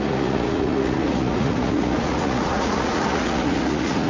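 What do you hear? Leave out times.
Passenger coaches rolling slowly past, their wheels clicking over the rail joints, with a diesel locomotive's engine running steadily under the train noise.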